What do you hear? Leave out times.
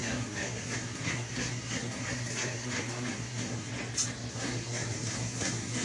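Home laundry machine running.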